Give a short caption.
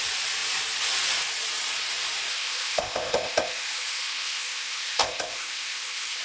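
Food sizzling in a frying pan as it is stirred.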